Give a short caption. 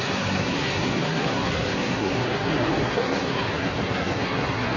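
Freight train cars rolling past at close range: a loud, steady rumble and rattle of wheels on the rails.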